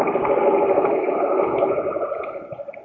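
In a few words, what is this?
street traffic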